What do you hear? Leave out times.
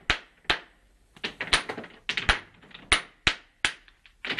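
Cobblestone-cutting hammer striking white limestone blocks by hand, splitting them into paving cubes.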